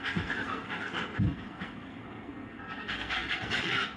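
Beagle puppy panting, with a thump about one and a half seconds in.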